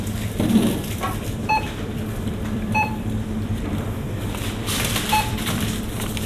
Neukölln, Berlin, Deutschland - bio company supermarket
ambience within the Bio Company eco supermarket
(Sennheiser Ambeo Headset, ifon SE)
Berlin, Germany, 25 February 2021